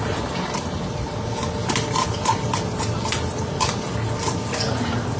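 Irregular small clicks, taps and wet handling sounds of fish being cleaned by hand at a sink, over a faint steady hum.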